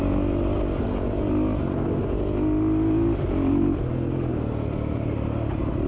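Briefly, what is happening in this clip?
Dirt bike engine on a trail ride.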